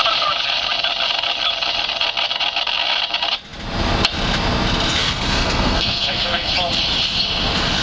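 Tour boat under way, its motor and water noise under a steady hiss. A deeper rumble comes in about three and a half seconds in, and indistinct voices run underneath.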